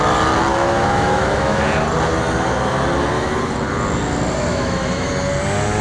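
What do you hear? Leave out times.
A stream of vintage two-stroke scooters climbing a steep hill one after another, several engines running under load at once as they pass close by, their pitches rising and falling.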